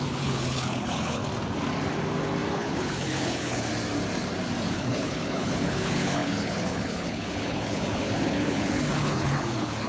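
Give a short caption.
Several Thunder Bomber dirt-track stock cars running hot laps together, their engines rising and falling in pitch as they power down the straights and ease off into the turns.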